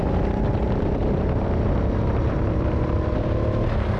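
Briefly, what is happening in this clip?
Go-kart engine running hard under the driver.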